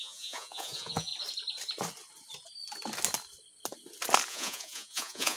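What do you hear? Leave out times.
Footsteps pushing through dense, dry bamboo litter and brush.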